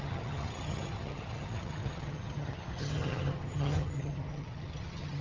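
Isuzu D-Max 1.9 Ddi pickup's four-cylinder turbodiesel engine running as the truck passes close by over steady street noise. It gets louder for about a second a little past the middle.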